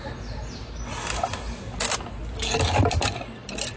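Metal hand tools clinking and rattling as they are handled: a few scattered clicks, then the loudest cluster of clinks about three seconds in.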